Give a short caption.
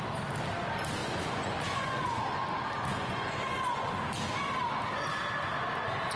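Volleyballs being hit and bouncing on a gym floor, an irregular series of sharp thuds from several players at once.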